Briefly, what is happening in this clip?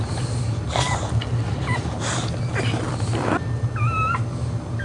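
Dog whining and whimpering in high, wavering cries: first a run of short rising-and-falling whimpers.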